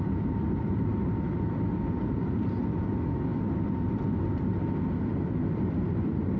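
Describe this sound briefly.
Cabin noise of a Boeing 737 MAX 8 airliner on final approach: a steady deep rumble of engines and airflow, with a steady whine above it that holds one pitch throughout.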